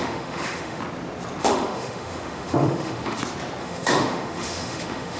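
Tennis balls being hit with a racket, backhand drives fed by a ball machine: four sharp hits about a second to a second and a half apart, with softer knocks between them.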